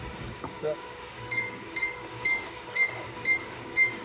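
Smartphone level app beeping, short high beeps about twice a second starting about one and a half seconds in: the tone signals that the rifle the phone is resting on is level.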